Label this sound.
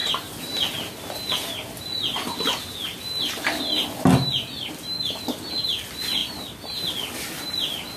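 bird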